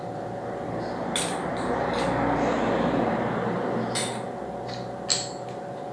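Handling noise from a pump air rifle being turned over in the hands: a soft rubbing rustle that swells and fades, with about five light clicks and knocks from the gun's parts.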